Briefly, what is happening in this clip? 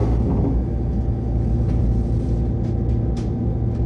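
Keihan 10000 series commuter train standing at a station, heard from on board: a steady low hum from the car's equipment.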